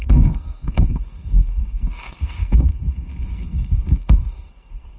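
Low rumble of wind and handling on the camera microphone, with four sharp knocks and a short rustle as the camera is moved about. It goes quieter near the end.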